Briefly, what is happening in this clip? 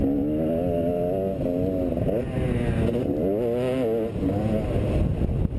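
Motocross bike engine revving hard, its pitch rising and falling again and again as the rider opens and shuts the throttle and shifts through the gears around the track. Heard from a helmet-mounted camera, over a rough low rush of wind and riding noise.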